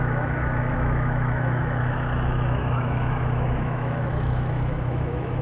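Engine running steadily with a low, even hum, with faint street noise over it.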